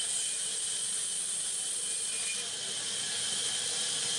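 Sawmill band saw running as it cuts through a large log, a loud steady hiss with a high whine.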